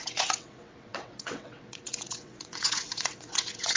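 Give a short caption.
Plastic shrink-wrap and a foil hockey card pack being crinkled and torn open by hand, with a thin cardboard box being opened.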